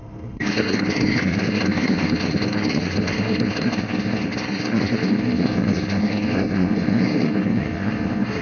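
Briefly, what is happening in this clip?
Steady low rumble of tyres and engine heard from inside a car driving at motorway speed.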